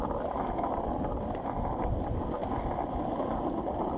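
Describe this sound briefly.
Longboard wheels rolling on rough asphalt, a loud, steady rumble heard close up from a camera mounted on the deck.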